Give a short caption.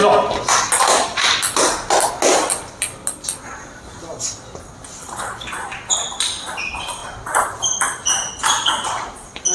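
Table tennis rallies: a celluloid-style plastic ball clicking off rubber-covered paddles and bouncing on the table in quick back-and-forth series.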